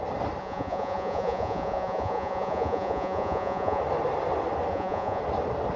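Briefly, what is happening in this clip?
Passenger train running at speed on elevated track, heard from an open window of the coach: a steady rush of wheel and rail noise with some clickety-clack.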